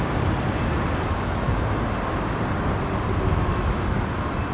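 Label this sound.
ambient noise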